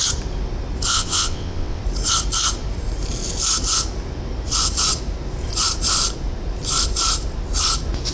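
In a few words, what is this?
aerosol spray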